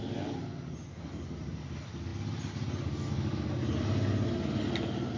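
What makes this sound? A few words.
vehicle engine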